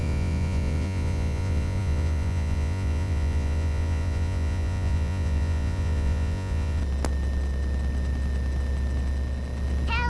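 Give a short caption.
Piper Saratoga's six-cylinder piston engine idling just after start, a loud low drone.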